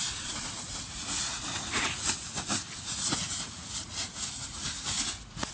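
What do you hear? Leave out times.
Small firework ground fountains, lit together off one joined fuse, spraying sparks with a loud hiss.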